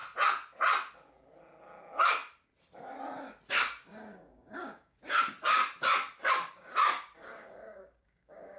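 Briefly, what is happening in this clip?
Three-month-old cairn terrier puppy barking at an empty plastic bottle: three runs of short, rapid barks, several barks to a run.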